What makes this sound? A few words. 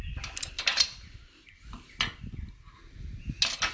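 ratchet wrench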